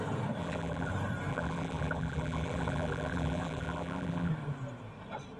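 Caterpillar D6R XL crawler bulldozer working under load: its diesel engine runs steadily, the pitch sagging about three and a half seconds in and picking back up near the end.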